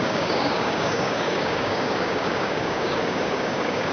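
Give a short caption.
River water running steadily over a shallow gravel bed.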